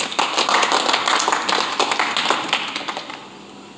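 Applause: many people clapping, starting at once after the award is called and dying away over about three seconds.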